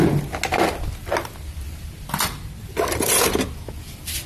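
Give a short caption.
Metal hand tools and small parts clinking, clanking and knocking, from rummaging in a plastic toolbox and working on a motorcycle with a screwdriver. The result is a string of separate sharp clicks and clanks.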